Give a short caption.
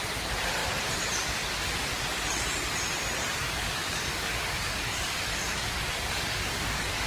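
Steady even background hiss with short, faint high-pitched chirps scattered through it.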